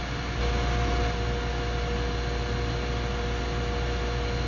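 Steady hum and hiss of running foundry shop machinery, with a faint steady tone joining about half a second in.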